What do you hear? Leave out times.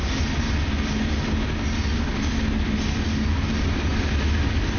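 Freight train of log-loaded flatcars rolling past close by: a steady, loud rumble of steel wheels on the rails that does not let up.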